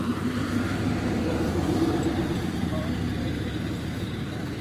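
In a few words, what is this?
car engine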